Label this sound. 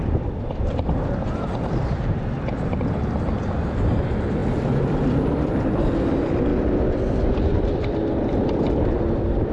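electric motor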